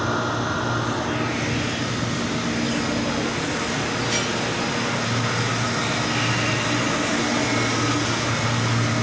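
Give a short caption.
Steady drone of drilling rig machinery heard inside the driller's control cabin, with a low hum.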